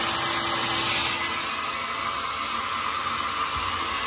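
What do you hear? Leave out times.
Compact Sejoy hair dryer running steadily, a rush of blown air with a thin motor whine, drying a beard.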